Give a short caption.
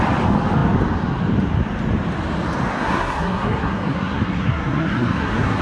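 Road traffic.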